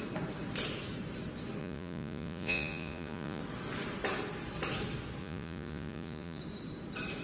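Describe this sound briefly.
Metal hose fittings clinking and knocking irregularly as feed lines are connected to the pump of a fiberglass spray chopper machine, a few with a brief metallic ring, over a steady background noise.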